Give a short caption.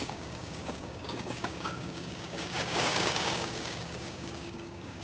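Outdoor ambience of scattered soft rustles and small clicks.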